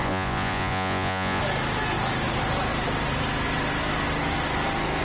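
A single knock as a stone is set down on the dough-sealed lid of a large dum pukht cooking pot, over a steady mechanical drone.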